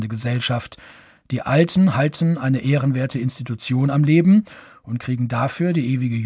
lauenburg (elbe) - zuendholzfabrik
Produktion: Deutschlandradio Kultur/Norddeutscher Rundfunk 2009
Lauenburg Elbe, Germany, 8 August 2009, ~22:00